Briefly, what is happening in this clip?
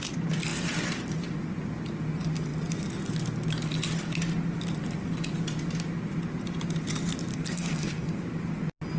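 Bar soap scored into a fine grid crumbling into small cubes as a blade cuts through it: faint, irregular crackling and crunching in clusters, over a steady low hum.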